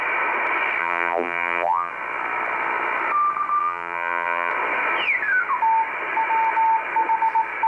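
Icom communications receiver in upper sideband, tuned slowly across the 30 meter amateur band: a steady hiss of band noise with whistling carrier tones that glide in pitch as the dial passes them. About five and a half seconds in, a Morse code signal is heard keyed on and off at one pitch.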